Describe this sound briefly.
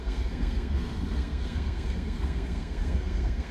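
Manifest freight train rolling past on the rails, a steady rolling rumble of railcars.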